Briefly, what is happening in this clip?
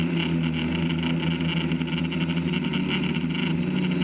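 Quadcopter drone's electric motors and propellers buzzing steadily in flight, heard from a camera mounted on the drone itself.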